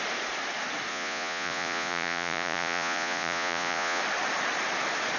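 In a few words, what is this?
ocean waves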